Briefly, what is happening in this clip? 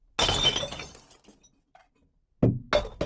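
Glass bottles dropped one at a time into a glass recycling bottle bank, each landing with a crash and clatter of breaking glass, heard from inside the bin.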